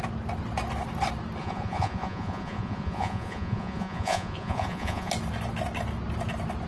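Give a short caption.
Black plastic Kit-Cat Klock being handled as its back cover is fitted on: scattered plastic clicks and knocks.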